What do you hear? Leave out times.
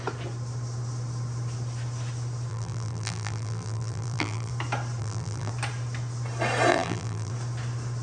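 Scattered metal clinks and knocks as a manual lever tubing bender and a 1¾-inch steel tube are handled and worked, over a steady low hum.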